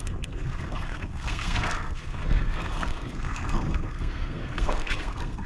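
Wind buffeting the microphone, with water sloshing and splashing against a kayak hull on the open ocean.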